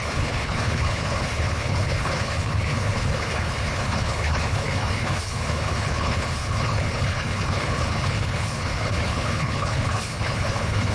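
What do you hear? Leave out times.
Borewell drilling rig running steadily while drilling a water well, its engine and drilling gear making a continuous loud din.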